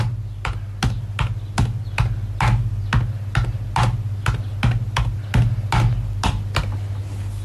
TYPING TINY
Slow typing on a MacBook Pro, clear and simple.